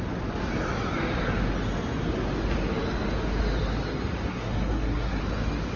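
Airport terminal ambience: a steady low rumble under a faint, even wash of background noise.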